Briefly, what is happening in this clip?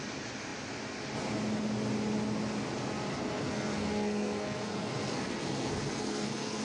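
Wood sawdust-making machinery running, a steady loud noisy drone from its electric motors and conveyors.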